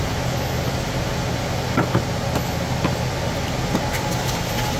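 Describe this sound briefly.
Wooden parts of a hall tree being fitted together with glue and dowels: a few scattered knocks.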